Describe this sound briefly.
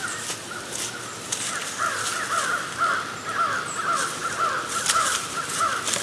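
Birds calling in the woods.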